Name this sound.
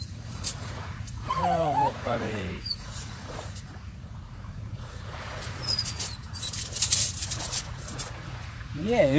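dog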